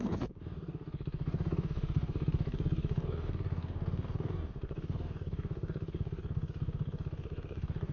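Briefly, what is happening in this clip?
An engine running steadily.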